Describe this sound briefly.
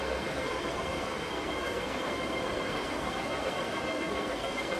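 Steady background noise of an underground metro station platform behind platform screen doors: an even hiss with a constant high-pitched whine on top.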